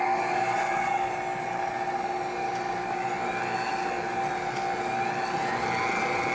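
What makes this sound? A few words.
stand mixer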